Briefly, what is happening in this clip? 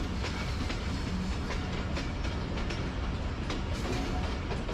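Passenger train running along the line: a steady rumble with the wheels clicking over the rail joints.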